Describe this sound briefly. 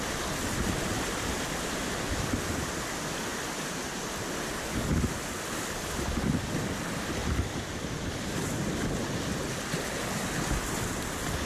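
Whitewater rapids rushing, heard close to the water surface, a steady loud roar of river water over rocks. Irregular low thumps of buffeting on the microphone come and go throughout.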